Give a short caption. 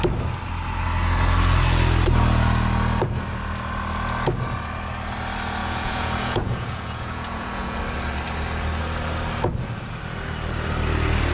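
Cleaver chopping through a large catla fish on a block: about twenty sharp, uneven strikes, coming in quick runs with pauses between.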